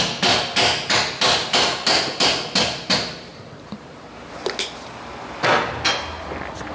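Hammer striking metal at a car's rear suspension: a steady run of about ten blows, about three a second, each ringing briefly, then after a pause a few more blows near the end.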